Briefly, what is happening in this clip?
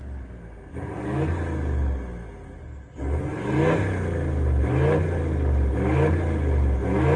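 4x4 vehicle engines running and revving, rising and falling in pitch again and again, with the sound changing abruptly several times as one clip cuts to the next.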